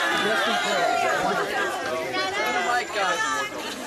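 A large crowd chattering, many voices talking over one another at once.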